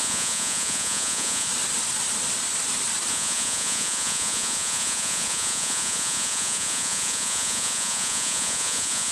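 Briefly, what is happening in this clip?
Waterfall cascading over rock ledges: a steady, unbroken rush of falling water.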